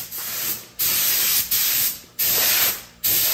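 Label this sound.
spray gun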